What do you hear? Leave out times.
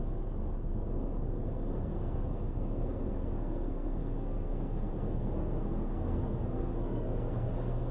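The C-47's twin Pratt & Whitney R-1830 radial piston engines run with a loud, steady drone, heard from inside the cabin during the takeoff run.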